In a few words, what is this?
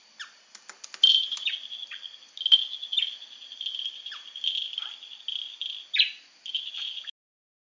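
budgerigar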